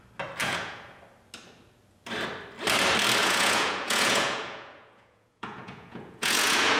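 Ratchet wrench clicking in several short runs as bolts are run down, likely those of the starter solenoid onto the apron. The longest run lasts about a second near the middle, and the last comes near the end.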